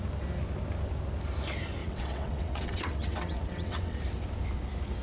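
A few light plastic clicks and knocks as the air intake tube and engine cover are handled, the sharpest about two and a half seconds in, over a steady high insect trill.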